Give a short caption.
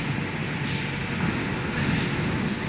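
Automated cable tray welding and handling line running.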